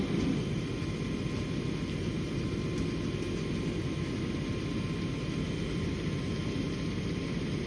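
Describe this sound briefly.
Flatbed tow truck's engine running steadily, powering the winch that drags the crashed box truck back toward the road.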